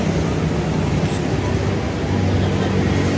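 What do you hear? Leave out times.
Road traffic going past.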